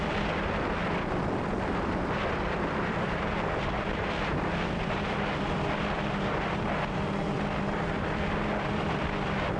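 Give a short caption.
DJI Phantom 2 quadcopter's electric motors and propellers buzzing steadily, heard from the GoPro camera carried on the drone, with wind on the microphone.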